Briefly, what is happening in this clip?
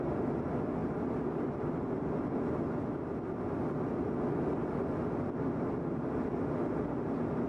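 Steady cabin noise of an airliner in flight: the even, deep rush of engines and airflow heard inside the passenger cabin, with no breaks or changes.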